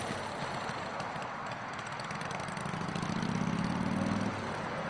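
Motorcycle engine running at low revs, faint, its pitch and level rising slowly from about halfway and falling away near the end.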